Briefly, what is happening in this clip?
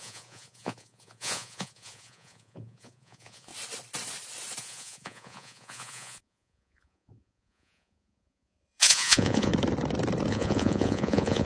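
Plastic bags crinkling and rustling, with scattered clicks, as clothes are packed into a hard-shell suitcase. After a brief silence comes a steady, loud rolling noise of suitcase wheels on a brick pavement.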